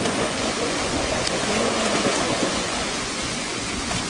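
Water splashing and churning as two tigers wrestle in a shallow pool, over a steady rushing hiss.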